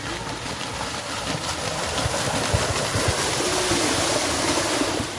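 Rushing splash and spray of mud and water as a yoked pair of racing cattle charge through a flooded rice paddy. It swells to its loudest in the middle, then eases off, with faint voices underneath.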